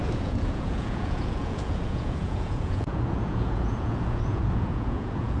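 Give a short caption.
Outdoor city ambience: a steady low hum of distant traffic.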